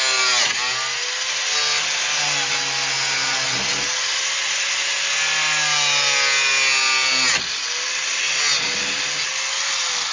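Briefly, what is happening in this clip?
A 4.5-inch angle grinder with a cutoff wheel running continuously as it cuts the slats out of a plastic Jeep Wrangler grille. Its pitch sags and recovers again and again as the wheel bites into the material and frees up.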